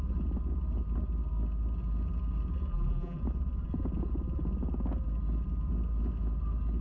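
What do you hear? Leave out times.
Demolition derby car engines running, a loud, steady low rumble close to the microphone.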